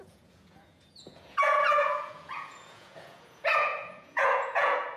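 A dog barking: seven sharp barks starting about one and a half seconds in, the last four in a quick run.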